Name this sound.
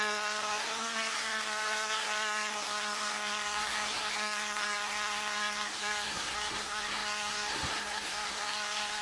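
drone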